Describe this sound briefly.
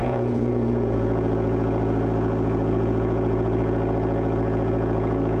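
Fiat 500 Abarth's 1.4-litre turbocharged four-cylinder on a cold start: it fires with a brief flare of revs.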